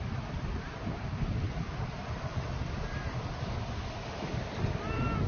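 Sea surf washing up on a sandy beach, with wind buffeting the microphone. A couple of faint short calls come through about three and five seconds in.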